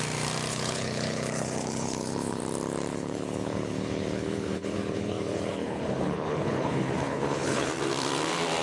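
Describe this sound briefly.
Several racing motorcycle engines revving hard around an ice track. The pitch rises and falls as the bikes accelerate, pass and back off.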